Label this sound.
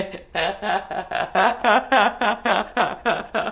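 laughter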